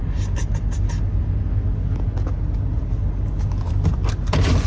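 Car idling, heard from inside the cabin as a steady low hum, with a few faint clicks and taps.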